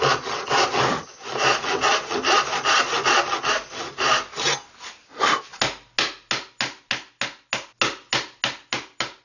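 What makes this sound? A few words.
mallet and chisel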